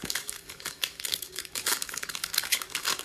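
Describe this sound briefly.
Foil wrapper of a basketball trading card pack crinkling and tearing as it is ripped open by hand.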